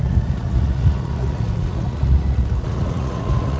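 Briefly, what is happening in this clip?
Wind buffeting the microphone over water noise on a river boat, a steady low rumble.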